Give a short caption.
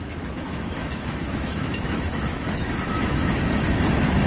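Freight cars of a mixed freight train rolling past at close range, steel wheels clattering steadily over the rail joints.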